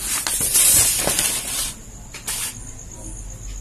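Sheet of paper rustling and sliding across a desk as a written page is taken away and a blank one laid down: about two seconds of rustling, loudest about a second in, with one more short rustle shortly after.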